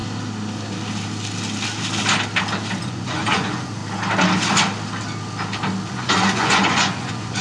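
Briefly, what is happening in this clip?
Hitachi EX200 excavator's diesel engine running steadily as its bucket tears into a wood-frame house.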